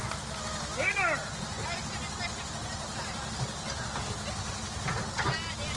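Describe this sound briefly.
Backhoe engine running steadily while its bucket repeatedly smashes into a wrecked car body, giving about a dozen loud, separate metal crashes and crunches spread through.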